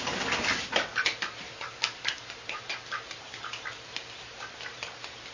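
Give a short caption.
A duck's feet tapping and its claws clicking on a hard floor as it runs in circles.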